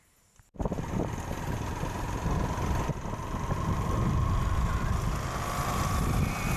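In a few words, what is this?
motorcycle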